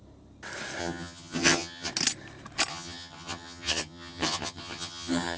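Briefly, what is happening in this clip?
Grey plastic ammo-can summit register box being handled and opened.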